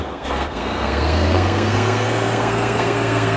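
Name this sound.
truck engine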